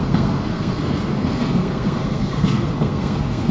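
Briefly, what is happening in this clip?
Freight cars of a slow-moving train rolling past.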